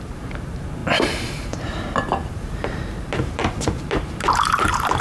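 Small ceramic teaware handled on a table: a sharp clink about half a second in, several light taps, then liquid poured from a teapot into a cup near the end.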